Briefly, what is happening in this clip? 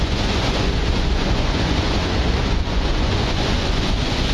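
Steady rush of churning propeller wash alongside a ferry's hull as it pulls away from the dock, over a low rumble, with wind buffeting the microphone.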